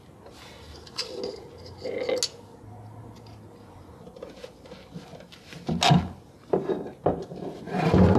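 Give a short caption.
Scattered clicks and knocks of metal tools and parts handled on a wooden workbench while a gear puller and a socket are fitted to a rusty electric-motor armature shaft to remove its bearing.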